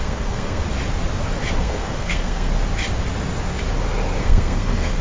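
A few faint plastic clicks and scrapes as hands twist open the screw-on battery cap of a Boya BY-M1 lavalier microphone's power pack.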